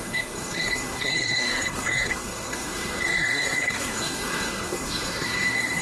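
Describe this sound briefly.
Handheld metal-detecting pinpointer beeping at one fixed high pitch as it is probed through a dug hole in sand: a run of short, irregular beeps.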